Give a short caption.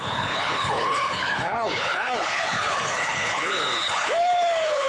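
Players and spectators shouting and cheering in a reverberant gymnasium during a volleyball point, with sharp knocks of the ball being hit.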